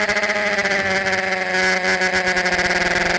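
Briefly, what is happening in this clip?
Electric motors and propellers of a small FPV aircraft, a loud steady whine heard through the onboard camera's microphone.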